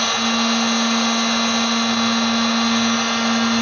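Electric heat gun running steadily, a constant motor hum over a rush of blown air, as it shrinks heat-shrink tubing over a soldered wire splice.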